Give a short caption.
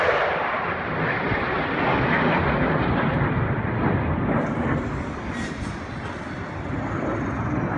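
Jet aircraft flying past.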